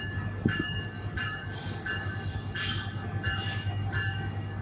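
Bell of an approaching Metrolink train led by an F125 locomotive, ringing at an even pace of about one and a half strokes a second over the train's steady low drone.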